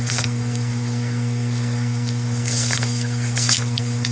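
Steady low hum with a few faint, light taps and clicks from a paintbrush working over a small model.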